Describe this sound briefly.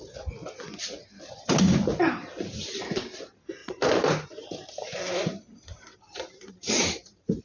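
Irregular rustling, bumps and knocks as plush toys, toy cars and balloons are handled and set down on a wooden floor.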